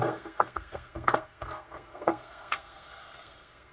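A few light clicks and taps, spaced irregularly, from small objects being handled at a fly-tying bench while a cocktail stick and head varnish are got ready.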